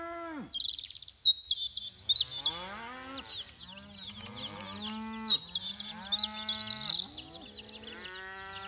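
A cappella voices imitating cattle lowing: long sliding moo calls, one at first and then several overlapping over a held low hum from about three seconds in. Quick high bird-like chirps and whistles run above them from about half a second in.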